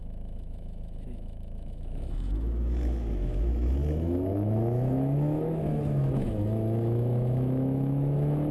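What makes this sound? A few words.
car engine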